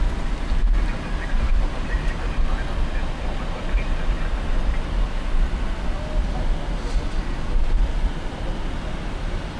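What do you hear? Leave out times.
Boeing 747 cockpit noise while taxiing onto the runway at idle thrust: a steady low rumble from the engines, airflow and rolling gear.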